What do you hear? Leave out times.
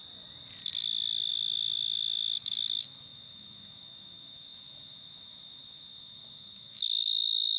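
Mole cricket singing from its burrow: a continuous high-pitched trill.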